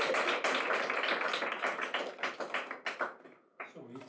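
A small audience applauding, the individual hand claps distinct, thinning out and dying away about three and a half seconds in.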